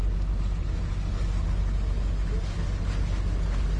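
Vaporetto (Venetian water bus) diesel engine running at a steady low drone, heard on board, with a haze of wind and water noise.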